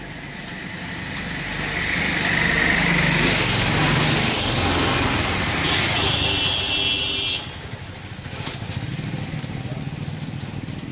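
A motor vehicle passing close by, its engine hum and tyre noise swelling to a peak and fading again, with a steady high tone that cuts off suddenly near the middle. Afterwards come light scattered clicks of bamboo strips being handled and woven.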